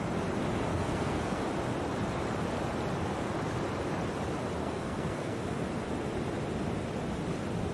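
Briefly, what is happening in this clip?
Small waves breaking on a sandy beach and washing up the shore.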